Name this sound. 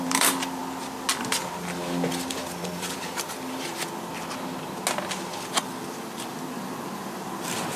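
hand tools handling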